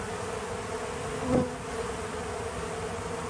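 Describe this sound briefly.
Honey bees buzzing in a dense mass at the entrance of a wooden hive box: a steady hum.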